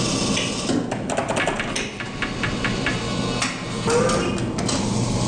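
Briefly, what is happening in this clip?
Claw machine in play: a steady machine hum with frequent metallic clicks and clanks from the claw and its controls.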